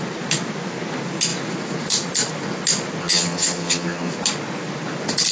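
Benchmade 51 balisong being flipped by hand: a string of sharp metallic clicks and clacks, irregular in rhythm, as the handles swing around the blade and knock together.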